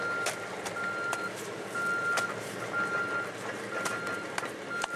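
Vehicle backup alarm beeping: a single high tone, about half a second on and half a second off, roughly once a second. A few sharp clicks or knocks come in between.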